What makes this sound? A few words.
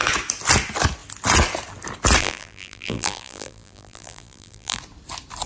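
slime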